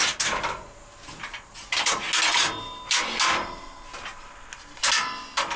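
A perforated metal bunk platform and its wooden support legs being handled as a couch is turned into a bunk bed: a series of knocks, clacks and rattles, some with a short metallic ring.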